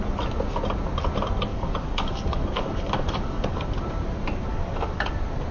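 Ratchet wrench clicking in irregular runs as 10 mm fasteners are worked on a radiator fan assembly.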